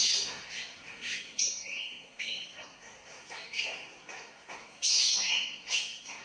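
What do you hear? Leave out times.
Twelve-day-old lovebird chick calling in a series of short, high chirps at uneven intervals, some rising in pitch.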